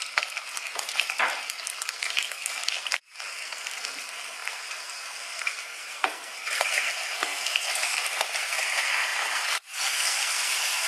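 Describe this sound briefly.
Bacon and chunks of beef shank sizzling as they fry in butter and oil in a pot, with some stirring.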